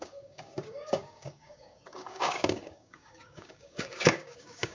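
Cardboard boxes of flan mix being handled and set down on a granite worktop: a few short rustles and light knocks, the sharpest about three and a half seconds in.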